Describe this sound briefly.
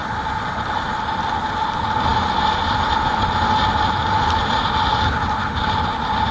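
Riding noise from a moving e-bike.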